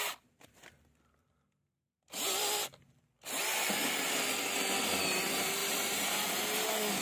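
Cordless mini chainsaw with a 4-inch bar, its electric motor and chain whirring in two short bursts, then running steadily from about three seconds in as it cuts into the trunk of a kapok tree.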